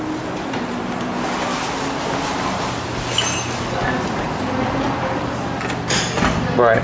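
Coffee shop room noise: a steady low hum under a constant wash of background noise and indistinct voices.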